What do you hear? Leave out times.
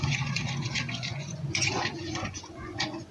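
Hands mixing a marinade in a bowl: liquid poured in, a spoon clicking and scraping against the bowl, and the crinkle of a foil-wrapped seasoning cube being unwrapped, over a steady low hum. Sharp clicks and short rustles come and go throughout.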